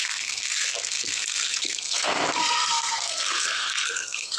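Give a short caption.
Wet slurping and chewing of spicy instant noodles being eaten by hand.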